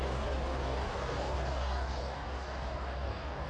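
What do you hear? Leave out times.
Traffic crossing the concrete road bridge overhead.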